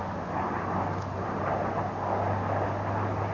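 Alenia C-27J Spartan in flight, its twin Rolls-Royce AE 2100 turboprops and propellers running as a steady low drone with a rushing noise above it, the hum growing a little stronger near the end.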